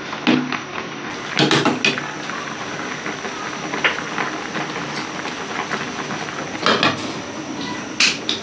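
A handful of sharp clinks and knocks of a utensil against a cooking pot, over a steady hiss of food simmering in the pot.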